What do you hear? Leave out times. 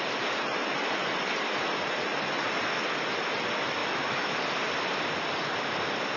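Ocean surf breaking on the shore, heard as a steady, even hiss with no single wave standing out.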